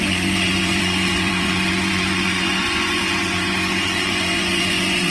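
EZB hobby servo in a 3D-printed Drupp robot neck turning the top geared stage, a steady hum. The servo runs slowly because it gets only 4.8 volts against its 7-volt rating.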